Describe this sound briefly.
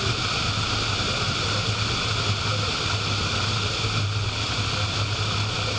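Steady road noise of a car driving at speed: tyre rumble on asphalt over a constant low hum, unchanging throughout.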